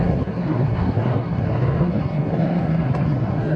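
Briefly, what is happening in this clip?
Boeing 737 twin jet engines at takeoff power, heard inside the cabin over the wing: a loud, steady rumble with faint whining tones through the takeoff roll and lift-off.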